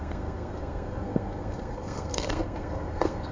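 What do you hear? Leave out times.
A person eating with her hand: chewing, and rice being mixed by hand in a bowl of water.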